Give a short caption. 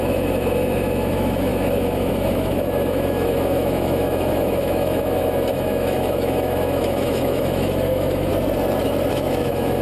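International tractor's engine running steadily under load, driving a rear PTO rotary tiller whose tines churn through the soil.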